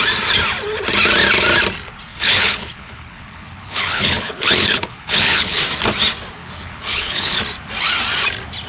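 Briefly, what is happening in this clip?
Redcat Gen8 scale RC rock crawler's electric motor and geared drivetrain whining in short on-off bursts as the throttle is worked while it crawls over rocks.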